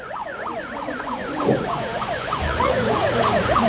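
A warbling, siren-like whistling: quick up-and-down pitch sweeps, several a second and overlapping one another, with a low rumble coming in past halfway.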